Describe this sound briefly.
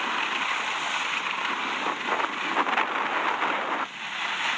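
Skis scraping across firm, packed snow through a series of turns: a steady, rough, crackly hiss with a few brief dips.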